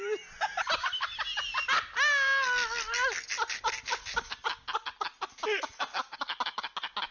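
A person laughing hard: a long high-pitched squealing note about one and a half seconds in, then a fast run of short, rapidly repeated laughs.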